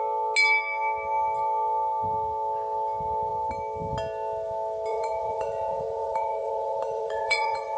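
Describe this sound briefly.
Chimes ringing: bell-like notes struck now and then.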